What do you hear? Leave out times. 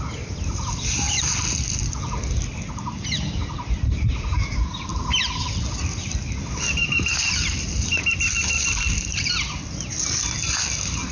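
Scattered bird calls and chirps, some short held whistles among them, over a low outdoor background hiss.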